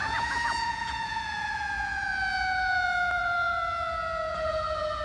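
Fire engine siren: one long wail that climbs briefly, then falls slowly in pitch and cuts off suddenly near the end.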